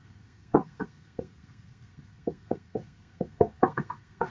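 Dry-erase marker writing on a whiteboard: a string of short, faint strokes and taps, sparse at first and coming thick and fast over the last two seconds.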